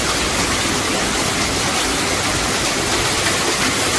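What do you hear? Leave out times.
Steady, even hiss of background noise with a faint low hum underneath; no distinct event.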